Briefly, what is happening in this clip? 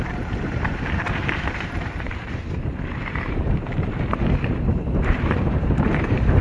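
Downhill mountain bike ridden fast over a dirt and gravel trail: continuous tyre rumble and wind on the microphone, with knocks and rattles from the bike over bumps.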